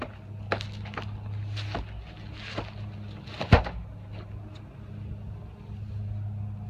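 A cardboard box holding an inflatable boat's aluminum floorboards is handled, with a few light knocks. It is set down on grass with one heavy thump about three and a half seconds in. A steady low hum runs underneath.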